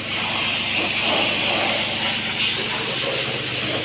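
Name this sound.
pressure washer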